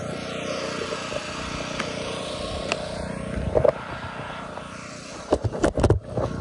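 Steady loud machine noise, a constant mechanical racket that runs on without a break. Flip-flop footsteps scuff and knock on a stump and dirt about three and a half seconds in and again near the end.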